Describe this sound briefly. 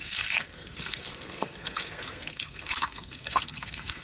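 Hands squelching in soft wet mud while working a cast net through it.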